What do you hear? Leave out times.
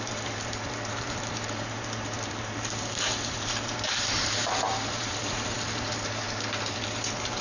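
Bean sprout pancake frying in oil in a non-stick frying pan, a steady crackling sizzle with scattered small pops over a low hum.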